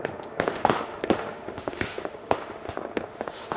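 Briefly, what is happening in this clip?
New Year fireworks: a dense run of bangs and crackling from rockets and firecrackers.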